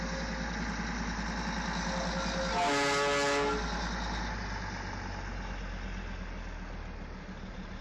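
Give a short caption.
Darjeeling Himalayan Railway toy train running with a steady rhythmic rumble.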